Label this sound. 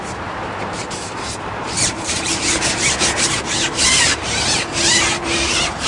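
fishing pole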